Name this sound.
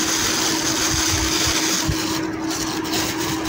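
plastic wrapping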